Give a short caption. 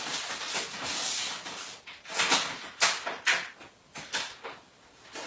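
Sheets of paper being handled: faint rustling and sliding in several short bursts.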